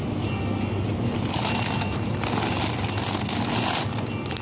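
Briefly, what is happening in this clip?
Plastic packets of frozen food crinkling as they are handled and pulled from a supermarket freezer case.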